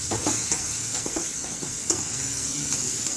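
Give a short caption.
Onion and green chilli-garlic paste sizzling in oil in a stainless-steel pan while being sautéed. A steel spatula scrapes and clicks against the pan over and over.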